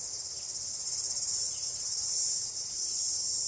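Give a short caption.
A steady, high-pitched chorus of insects chirping.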